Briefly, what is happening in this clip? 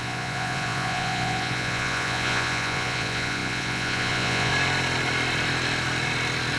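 Quad bike (ATV) engine running as it rides along a muddy track.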